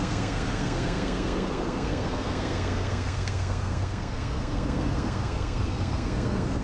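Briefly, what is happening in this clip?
Jump plane's engines droning steadily, with a heavy rush of wind buffeting the helmet camera's microphone as the skydivers line up to exit.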